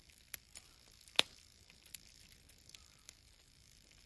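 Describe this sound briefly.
Wood campfire crackling with scattered sharp pops.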